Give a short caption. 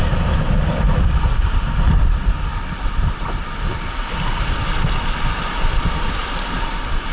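Wind buffeting the microphone over water washing around a moored boat.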